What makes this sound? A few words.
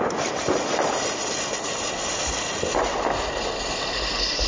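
fireworks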